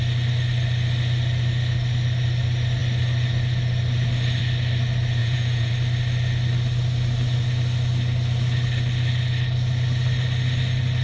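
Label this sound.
motorcycle engine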